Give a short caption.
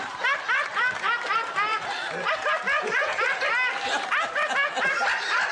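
A woman laughing hard and uncontrollably: a breathy start.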